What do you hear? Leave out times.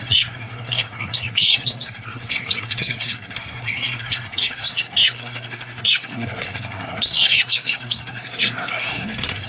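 Budgerigars chirping and chattering in a constant stream of short, sharp, high calls.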